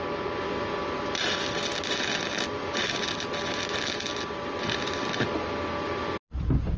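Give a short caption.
Arc welder laying three short tack welds.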